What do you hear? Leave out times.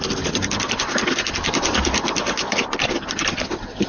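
Screwdriver unscrewing the bolts of a refrigerator's door hinge.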